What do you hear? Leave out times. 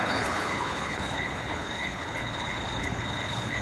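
Crickets chirring steadily at night in several high, evenly pulsing tones, over an even hiss and a low rumble.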